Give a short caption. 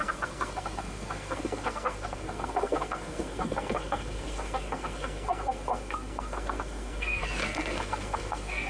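Domestic hens clucking: a busy run of short clucks.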